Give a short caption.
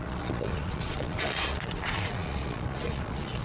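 A few sharp metallic clinks and a short scrape of hand tools on the exhaust downpipe fittings under a car, over a steady low background rumble.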